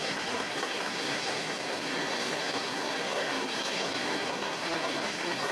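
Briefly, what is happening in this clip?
Empty coal hopper cars rolling past on steel wheels: a steady rumble and rattle of wheels on rail, with clicks over the rail joints and a faint wheel squeal.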